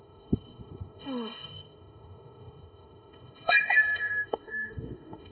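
A bat striking a tossed softball: one sharp crack about three and a half seconds in, followed by a metallic ring that fades over about a second. Shortly before, a brief breathy exhalation from the hitter.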